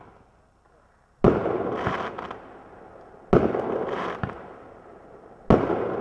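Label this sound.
firework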